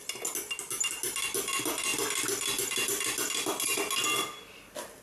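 A spoon stirring quickly in a ceramic mug, clinking against the sides several times a second as scoops of protein powder are mixed into a drink. The clinking stops about four seconds in.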